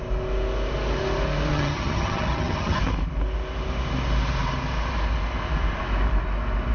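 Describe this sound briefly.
Turbocharged Mazda Miata's four-cylinder engine pulling up through the revs and easing off several times while it drives a winding road, with a rising engine tone and a rush of hiss on each pull. Heavy wind rumble on the grill-mounted camera's microphone lies under it all.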